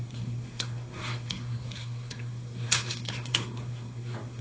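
Light metallic clicks and scrapes of a wrench and feeler gauge on the rocker arm adjusting nut of a Briggs & Stratton single-cylinder OHV engine as the valve lash is set, with a sharper click about three seconds in. A steady low hum runs underneath.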